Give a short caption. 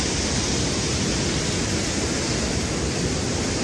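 Ocean surf washing steadily on the beach, with wind rumbling on the microphone.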